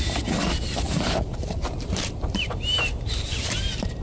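A horse chewing a carrot close up, with irregular crunches and a sharp click near the end. Small birds chirp repeatedly in the background.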